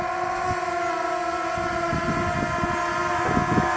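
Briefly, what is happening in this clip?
Small quadcopter drone's propellers whining steadily.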